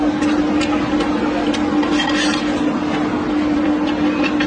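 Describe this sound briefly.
Noodles being slurped and chewed.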